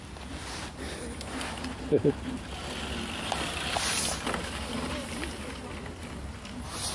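A mountain bike passing close over a sandy track, its tyres hissing through the sand for a moment about three and a half seconds in, with a brief loud voice call a couple of seconds before.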